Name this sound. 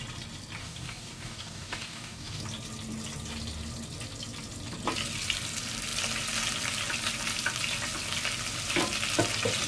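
frying oil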